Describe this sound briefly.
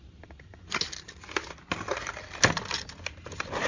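Steel tape measure being drawn out further and slid along a plastic keyboard case. Irregular scraping and rustling in bursts.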